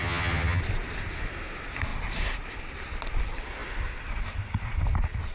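Surf washing and breaking over jetty rocks, with wind on the microphone, and a few sharp knocks and thumps close by, the loudest about four and a half seconds in.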